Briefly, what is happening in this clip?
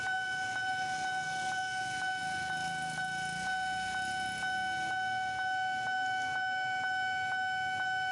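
Railway level-crossing warning alarm ringing continuously, a steady high tone with quick repeated strikes, signalling that a train is approaching. Low traffic rumble from idling motorbikes lies beneath.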